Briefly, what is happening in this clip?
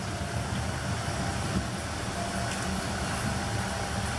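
Steady low rumble of a passenger train coach rolling slowly through a station, heard from inside the air-conditioned Vistadome coach, with a thin steady hum over it.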